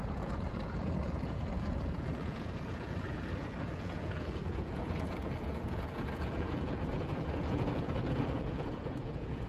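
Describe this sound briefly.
MacNeil tunnel car wash heard from inside the car's cabin: wash equipment and water working over the body and glass as a steady rushing noise.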